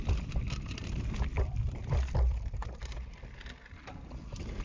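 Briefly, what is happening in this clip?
Norco Range carbon enduro mountain bike descending fast over loose dirt and rock: a constant rattle and clatter of knocks and clicks from tyres, frame and drivetrain over a heavy low rumble.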